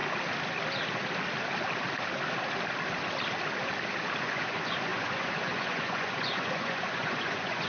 Aveize, France - Small river and birds
Small river is quite for the season.
Tech Note : Sony PCM-D100 internal microphones, wide position.